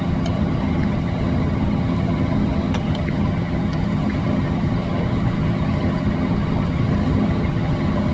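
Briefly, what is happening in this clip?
Motorboat engine running steadily at cruising speed, a constant low drone, with a steady rush of wind and water.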